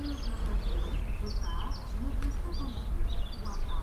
Soundscapes > Indoors
250725 09h50 Gare Albi Madeleine - OKM1
Subject : A train stopping by the Albi Madeleine train station. Date YMD : 2025 July 25 09h50 Location : Albi 81000 Tarn Occitanie France. Soundman OKM-1 in ear binaural microphones. Weather : Light grey sky (with small pockets of light). A few breezes About 16°c Processing : Trimmed and normalised in Audacity.
Albi, Soundman, passing-by, France, Morning, FR-AV2, City, in-ear-microphones, Tarn, OKM1, train-station, in-ear, Friday, SNCF, 2025, train, field-recording, Tascam, OKM-I, grey-sky, Occitanie, 81000, Binaural, July